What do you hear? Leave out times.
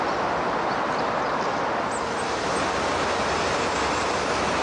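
Steady rushing outdoor background noise with a few faint, short, high chirps of small garden birds.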